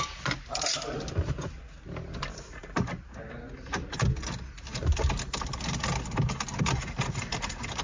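Screwdriver and hands working on plastic dashboard trim, undoing screws: two sharp clicks about half a second and half a second in, then many small clicks and rattles.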